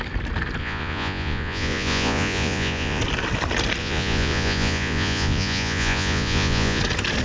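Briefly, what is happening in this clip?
Electric mountain bike ridden over rocky dirt singletrack: a steady rumble of tyres on loose stones, with the bike rattling and knocking over bumps throughout.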